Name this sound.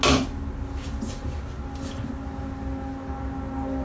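hairbrush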